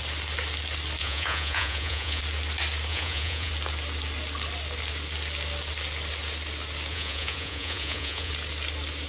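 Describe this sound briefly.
Mixed vegetables sizzling in oil in a metal kadai, stirred with a metal spatula that repeatedly clicks and scrapes against the pan.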